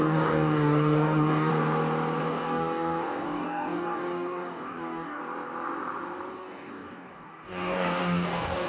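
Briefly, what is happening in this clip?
Fiat 125p rally car's four-cylinder engine revving hard as the car drives past, heard in several cut-together passes.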